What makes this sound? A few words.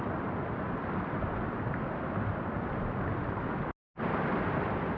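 wind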